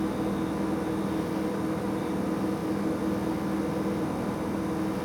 Soundscapes > Indoors
Placed my recorder on the floor of our garage, and captured the gentle hum of the refrigerator. Very quiet, very ambient. Makes for a great background loop. Cut to loop, so it can play end on end. Recorded with a Tascam DR-100mkii, processed in Pro Tools.